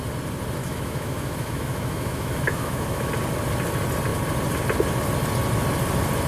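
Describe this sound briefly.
Fire engine's diesel engine running steadily while it drives its pump, growing slowly louder.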